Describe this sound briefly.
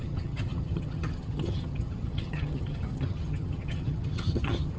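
A cat chewing and lapping wet food from a plastic tray.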